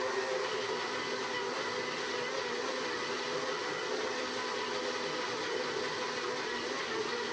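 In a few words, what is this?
blender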